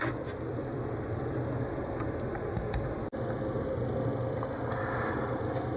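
A short burst of noise right at the start, then quiet room tone with a couple of faint clicks near the middle.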